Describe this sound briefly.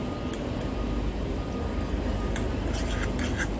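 A metal fork clicking and scraping against a frying pan several times as sliced onion, tomato and pepper are stirred in hot oil, over a light sizzle and a steady low rumble.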